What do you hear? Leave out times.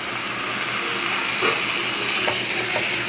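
Green-pea and onion-tomato masala with a little water added, sizzling steadily in a pan while a wooden spatula stirs it, with a few light scrapes and taps of the spatula.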